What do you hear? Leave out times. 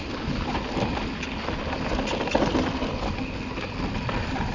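Mountain bike descending a dirt and rock singletrack: tyres rolling over loose dirt and gravel, with wind rushing over the microphone.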